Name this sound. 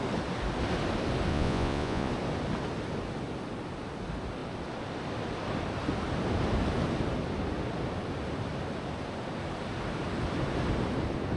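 ocean waves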